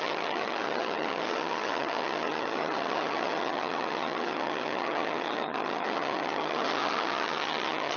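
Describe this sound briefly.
New York City subway train of stainless-steel cars running into and along an underground station platform: a loud, steady rumble and clatter of steel wheels on rails.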